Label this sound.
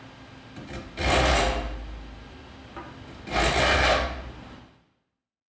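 saw file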